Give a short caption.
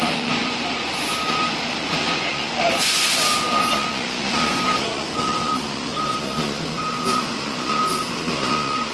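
Fire engine backing up.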